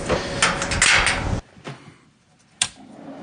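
Clattering handling noises with sharp clicks, broken off suddenly; then, after a moment of silence, a single sharp click about two and a half seconds in, followed by a faint steady noise and another click near the end, as the battery-fed inverter is switched on.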